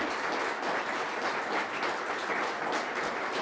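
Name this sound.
applause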